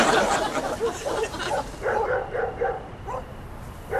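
A pack of dogs barking over and over, faint and distant, many short barks overlapping. A short breathy rush of noise comes at the very start.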